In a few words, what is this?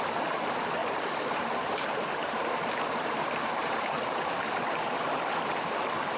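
stream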